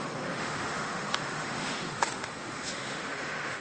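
Steady outdoor noise on the green, with a single light click a little past two seconds in as the putter strikes the golf ball.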